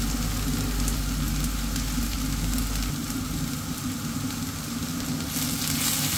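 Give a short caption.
Tomatoes, onions and grated coconut sizzling in a non-stick frying pan while a silicone spatula stirs them.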